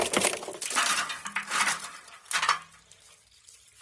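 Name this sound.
twigs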